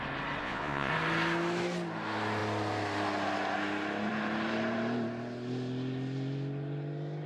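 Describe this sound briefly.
2020 Porsche 911 Carrera 4S's twin-turbocharged flat-six under hard acceleration. Its pitch climbs repeatedly, with short breaks at the gear changes.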